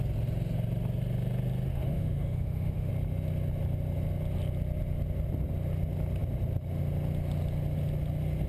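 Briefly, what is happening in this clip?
Motorcycle engine running steadily under way, its pitch rising and falling a little with the throttle, close to a camera mounted on the bike.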